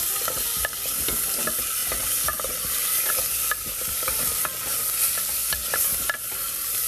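Mutton pieces sizzling in hot oil in an open pressure cooker while a wooden spatula stirs them, tapping and scraping against the pot several times a second.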